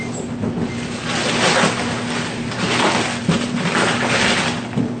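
Clear plastic stretch wrap crinkling and rustling in several swells as it is pulled and torn off a large cardboard shipping box.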